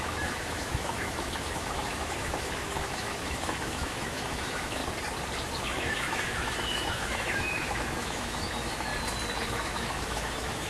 forest birds
I took this recording at Peel Forest, New Zealand with birds singing in the background next to a 'babbling brook'.